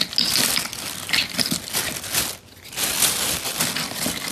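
A plastic bag crinkling as a hand rummages through it, with a couple of sharp clicks of plastic bottle caps in the first half-second.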